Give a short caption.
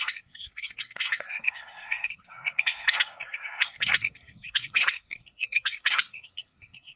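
Male common quail calling over and over in fast runs of sharp, high chirping notes.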